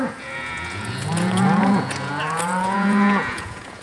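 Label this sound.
cattle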